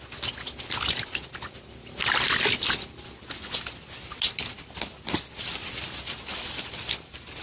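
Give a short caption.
Hands sloshing and splashing through shallow muddy stream water while groping by hand for fish, in irregular bursts with quiet gaps.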